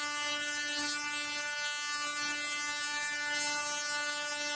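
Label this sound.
train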